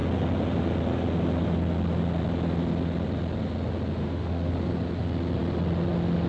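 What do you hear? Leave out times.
The piston engine and propeller of an open-cockpit aerobatic biplane, droning steadily in flight, with heavy wind rush as heard from the cockpit.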